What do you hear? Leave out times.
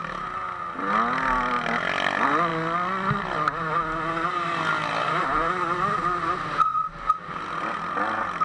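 KTM 150 SX two-stroke motocross engine ridden hard, its pitch climbing and dropping again and again as the rider works through the gears, with brief dips where the throttle is shut.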